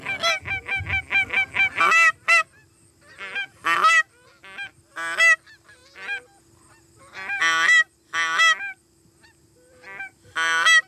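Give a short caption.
Canada goose calls blown hard by hunters at a passing flock.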